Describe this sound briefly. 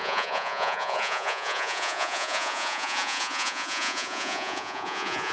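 Jet noise of a single Lockheed Martin F-35 and its F135 turbofan engine flying past.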